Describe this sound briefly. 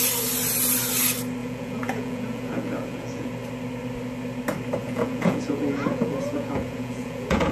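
Aerosol cooking spray hissing out of the can into a glass baking dish.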